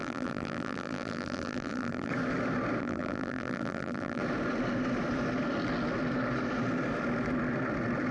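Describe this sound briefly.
Steady road and wind noise from riding along a highway shoulder, with a constant droning hum that holds one pitch throughout. Now and then a passing vehicle's hiss swells up and fades.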